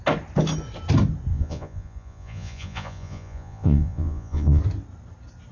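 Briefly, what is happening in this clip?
Irregular wooden knocks and thumps, a dozen or so spaced unevenly, as boards are handled and set in place inside a wooden boat hull.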